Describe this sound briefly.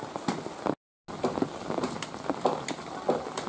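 Heavy rain falling, a dense hiss full of sharp drop hits close to the microphone.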